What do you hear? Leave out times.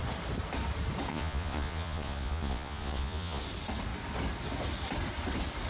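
High-speed passenger train passing.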